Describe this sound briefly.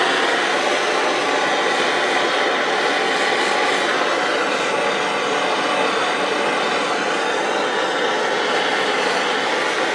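Blowtorch flame hissing steadily as it heats the rifle's steel barrel, with the tone wavering slightly as the torch is moved along it.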